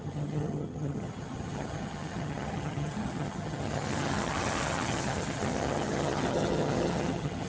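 Ocean surf washing onto a sandy beach, with wind buffeting the microphone. The wash swells louder about halfway through.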